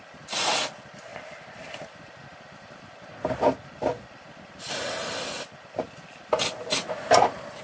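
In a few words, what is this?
spray can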